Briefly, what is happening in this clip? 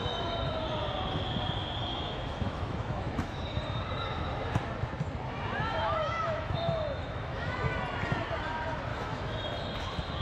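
Gym-hall din of many voices echoing in a large room, with volleyballs being hit and bouncing on the hardwood floor and brief high squeaks of athletic shoes on the court now and then.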